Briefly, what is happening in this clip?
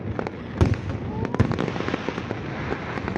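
Fireworks display: aerial shells bursting in rapid, continuous bangs and crackles, with people talking underneath.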